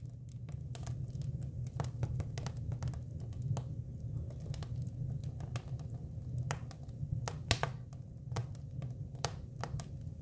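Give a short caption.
Hinoki (Japanese cypress) wood burning, crackling with many irregular sharp pops over a steady low hum.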